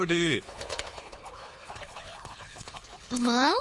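A man laughing loudly in pulses for about half a second, his pitch falling as the laugh ends. Near the end comes a short, loud rising call.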